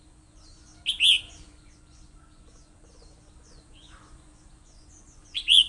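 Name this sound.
bulbul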